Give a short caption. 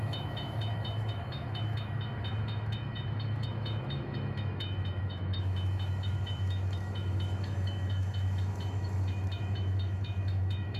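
Battery-powered toy trains running on plastic track.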